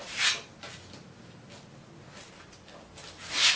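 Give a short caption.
A sheet of white paper being folded back and forth into pleats by hand and each fold rubbed flat.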